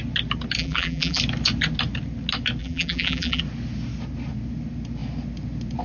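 Typing on a computer keyboard: a quick run of keystrokes for about three and a half seconds, then a few single clicks near the end.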